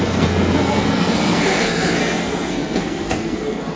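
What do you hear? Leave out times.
Diesel trains at a station platform: a Class 150 diesel multiple unit's underfloor engine running with a steady low hum as it moves along the platform.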